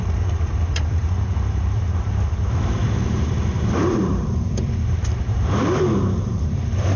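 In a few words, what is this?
car engine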